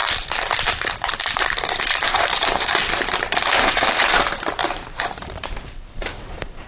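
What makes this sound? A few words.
card pack wrapper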